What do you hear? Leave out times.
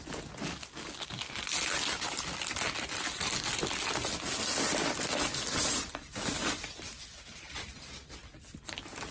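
Clear plastic wrap crinkling and rustling as a rolled diamond-painting canvas is handled and unwrapped.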